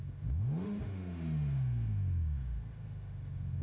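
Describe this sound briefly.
BMW E63 630i's straight-six revved at standstill through a custom-made Skytune exhaust.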